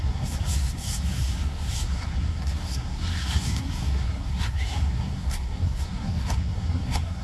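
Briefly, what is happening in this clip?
Quick back-and-forth rubbing strokes in several bursts: the 6.5 diesel's injection pump area being scrubbed clean by hand, over a steady low hum.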